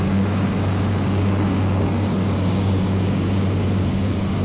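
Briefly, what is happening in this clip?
Heavy diesel engines of Øveraasen airport snow-clearing trucks running steadily under load as they pass, with a constant low drone and a high hiss of snow being swept and blown.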